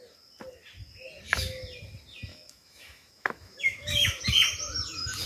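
Many small birds chirping in the trees, scattered at first and then a dense flurry of quick, falling chirps from about three and a half seconds in, over a steady high-pitched drone. Two sharp clicks and some low rumble sit under the birdsong.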